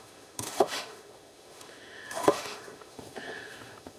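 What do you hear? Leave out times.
Kitchen knife dicing red bell pepper on a plastic cutting board: a handful of sharp knocks as the blade meets the board, irregularly spaced.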